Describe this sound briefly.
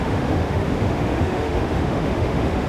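Water pouring over a spillway weir: a steady, even rush of falling white water.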